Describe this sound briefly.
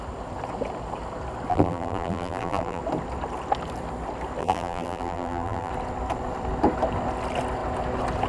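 A war canoe being paddled, with a steady rush of water and occasional knocks.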